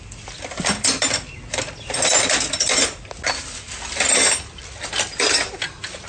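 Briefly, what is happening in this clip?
Metal tools and engine parts being handled, clinking and clattering in irregular sharp knocks, a few of them louder and briefly ringing.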